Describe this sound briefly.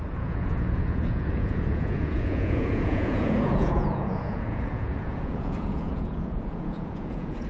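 City road traffic heard from a moving bicycle, with wind noise on the microphone.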